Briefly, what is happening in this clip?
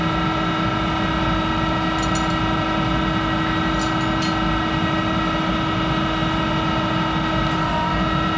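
Monarch 10EE lathe running.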